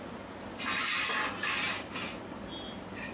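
Steel plates and bowls handled on a floor: a scraping rustle about half a second in, a shorter one just after, then a light metallic clink.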